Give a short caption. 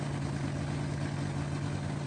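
A large vehicle engine idling steadily.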